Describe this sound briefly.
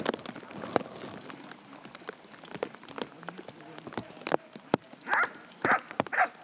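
Rain falling, with many drops ticking irregularly close to the microphone.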